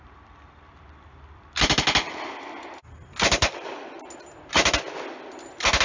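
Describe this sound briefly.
1943 Thompson M1A1 submachine gun firing .45 ACP on full auto. A short burst comes first.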